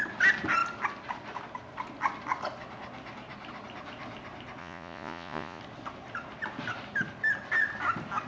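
A litter of very young puppies squeaking and whimpering in short high chirps as they crawl about seeking their mother. The squeaks come in two bouts with a quieter stretch between them.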